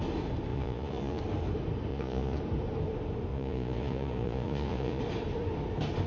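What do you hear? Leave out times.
Kawasaki R160B subway car with Alstom propulsion running along the track, heard from inside the car: a steady loud rumble of wheels on rail with frequent clicks from rail joints. A faint whine drifts slowly in pitch through it.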